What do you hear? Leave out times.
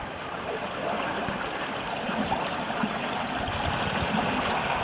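Seawater lapping and gurgling among granite shore rocks and a tide pool.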